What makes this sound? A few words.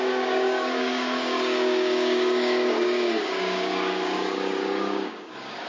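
truck engine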